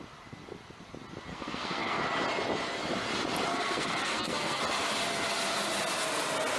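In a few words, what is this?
jet airliner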